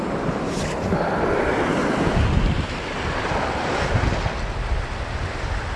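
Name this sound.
ocean waves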